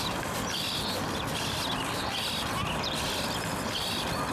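RC servos working the oars of a model rowing boat, whirring in short bursts that repeat about once a second with the strokes.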